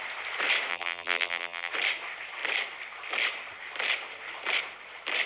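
A marching troop's boots stamping the ground in unison, about one and a half stamps a second, in a steady cadence over a constant hiss of wind and crowd.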